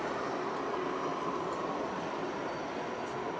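Steady mechanical din of 1/14-scale remote-controlled model trucks running, with a faint steady whine.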